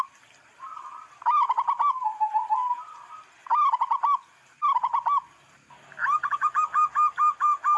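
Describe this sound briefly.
Zebra dove (local perkutut) singing: phrases of short cooing notes around one pitch, broken by fast rattling runs of notes and long held coos.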